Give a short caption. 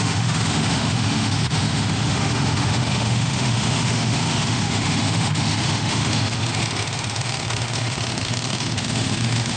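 Monster truck engine running at a steady, loud idle.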